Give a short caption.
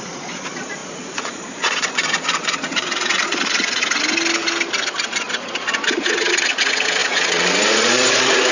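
Rapid rasping strokes of a hand-held hacksaw blade cutting a thin sheet-metal bracket.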